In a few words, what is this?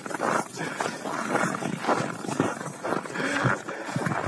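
footsteps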